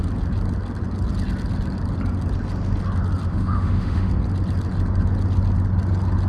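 A steady low hum over a faint hiss, with a couple of faint short chirps near the middle.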